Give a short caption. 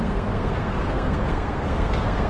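Road traffic noise heard from a moving bicycle: a steady rush of wind and tyre noise on the camera microphone mixed with the engines of cars, buses and lorries.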